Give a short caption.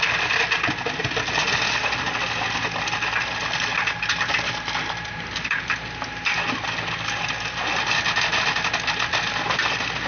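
Wet concrete pouring into a rebar-caged footing form, a steady gritty rush of slurry and aggregate spattering over the steel bars and formwork.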